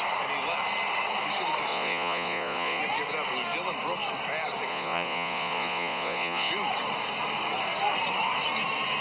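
Basketball game arena sound from a TV broadcast, played through a TV speaker: a steady crowd murmur with a basketball being dribbled on the hardwood court.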